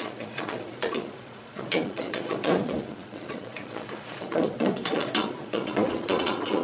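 Light metallic clicks and rattles of a 1963 Chevrolet C10's turn signal switch and steering column parts being handled and worked loose by hand, with one sharper click about two and a half seconds in.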